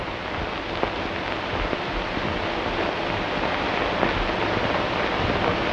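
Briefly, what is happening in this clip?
Steady hiss and crackle of an early optical film soundtrack, with a few sharp clicks.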